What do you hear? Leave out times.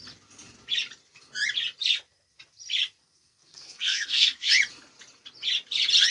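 Cockatiels chirping and squawking in rapid bursts with short pauses, mixed with wing flutters in the cage.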